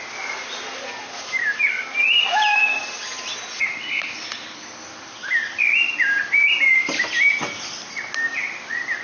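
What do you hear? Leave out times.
Songbirds singing, repeated short chirping phrases from several birds. A few short knocks or rustles cut in.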